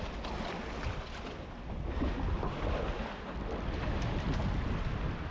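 Wind buffeting the microphone on an open boat at sea, a steady low noise.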